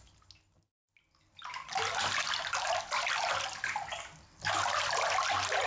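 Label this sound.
bathwater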